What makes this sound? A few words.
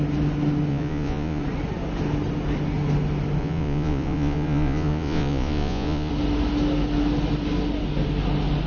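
metro train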